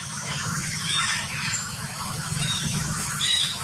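Newborn long-tailed macaque giving about four short, high squeaks while nuzzling into its mother to nurse.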